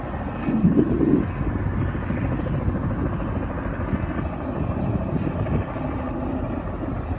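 Low, steady engine rumble of a vessel on the water, with wind buffeting the microphone; it swells louder for a moment about half a second in.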